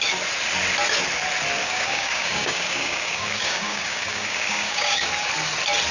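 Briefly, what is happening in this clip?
Pork and yard-long beans sizzling in red curry paste in an aluminium wok, stir-fried with a metal spatula that scrapes and clicks against the pan at irregular intervals while the beans cook through.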